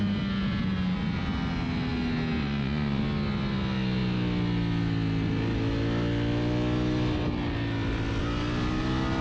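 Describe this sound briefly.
Ducati Panigale V4 SP2's V4 engine under hard riding on a race track, its pitch climbing and falling again and again as the bike accelerates and slows, with a few short breaks in the sound.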